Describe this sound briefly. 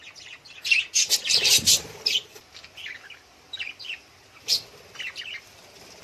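Several budgerigars chirping and chattering in quick bursts of short, high, scratchy calls.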